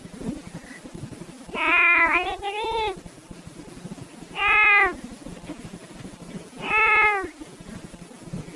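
An animal crying out three times, a couple of seconds apart. Each call is a drawn-out, pitched cry that arches up and down, and the first one comes twice in quick succession.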